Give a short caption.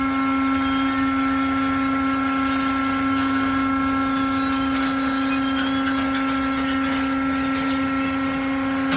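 Hydraulic power unit of a 250-ton scrap metal baler running with a steady whine, its electric motor driving the hydraulic pump.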